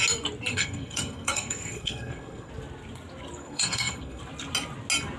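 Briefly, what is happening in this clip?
Metal spoon clinking and scraping against a ceramic bowl as food is scooped up, in irregular sharp clinks with quieter stretches between.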